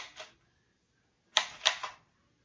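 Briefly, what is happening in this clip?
A handful of short, sharp clicks and taps at uneven spacing, some in quick pairs: handling noise.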